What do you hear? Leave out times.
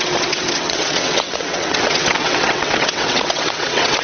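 Forestry harvester working: its engine and hydraulics running with a steady hum, under the cracking and splintering of wood as the head grips the tree and strips branches.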